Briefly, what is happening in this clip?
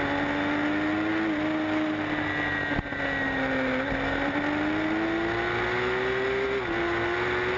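Racing motorcycle engine revving hard on a track lap, heard from onboard with wind rushing over the camera.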